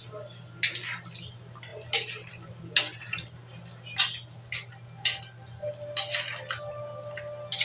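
A metal ladle knocking and scraping against an aluminium wok while stirring chicken and vegetable broth, with about nine sharp clinks at uneven intervals and some splashing of liquid.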